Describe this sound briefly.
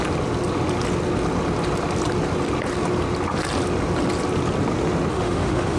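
Large commercial dough mixer running steadily, its motor humming as the dough hook turns through flour, with scattered light clicks and knocks.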